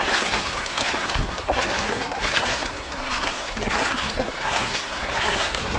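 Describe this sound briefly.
Choppy sea water splashing and sloshing around a swimmer doing front crawl.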